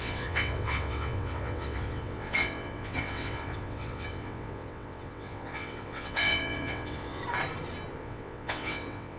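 Perforated steel spoon scraping and clinking against a steel kadhai and a bowl while fried gond is scooped out of ghee. There are several sharp metallic clinks with a brief ring; the loudest comes about six seconds in.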